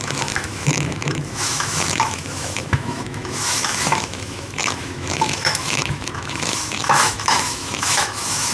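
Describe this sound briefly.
Hands mixing wheat flour, water and crushed garlic into dough in a stainless steel bowl: an irregular crumbly rustling with many short sharp crackles as the wet flour clumps together.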